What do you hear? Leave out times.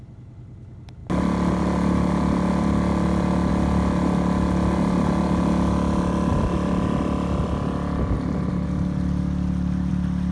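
A boat's engine running steadily while under way.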